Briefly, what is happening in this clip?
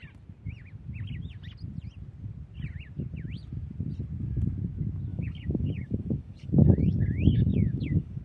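Red-cowled cardinal singing: a run of short, quick chirping and whistled notes repeated through the whole stretch.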